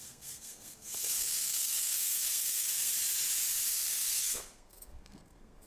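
Hands swishing cauliflower florets in a steel pot of water, then a steady, loud rush of running water for about three seconds that stops sharply, as the vegetables are rinsed for blanching.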